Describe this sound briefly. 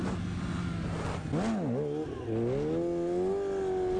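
Motorcycle engine revving again and again for wheelies.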